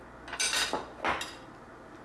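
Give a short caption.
Utensils clinking against a bowl and the pot while soup is dished out: a few light taps.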